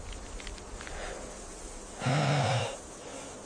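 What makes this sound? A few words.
breathing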